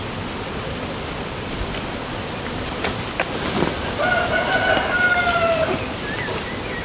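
A rooster crowing once, a single long call of about a second and a half that falls slightly at the end. A few short sharp sprays from a hand spray bottle are heard alongside it.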